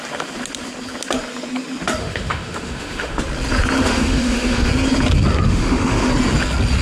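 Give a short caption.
Mountain bike descending a rocky dirt trail.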